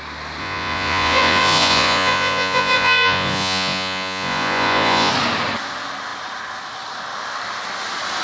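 A quick string of short horn toots, about six or seven, between roughly one and three seconds in. They sound over a steady low engine rumble, which drops away about five and a half seconds in and leaves a broad vehicle-like noise.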